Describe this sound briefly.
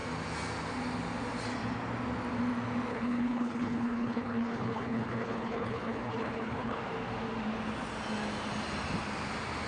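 Steady road traffic noise from the elevated expressways and nearby streets.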